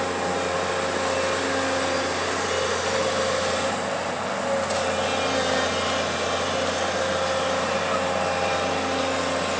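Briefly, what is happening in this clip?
Hyundai 180LC-7 crawler excavator working a demolition grapple: its diesel engine runs steadily under load with a higher whine that comes and goes. Several sharp knocks break in.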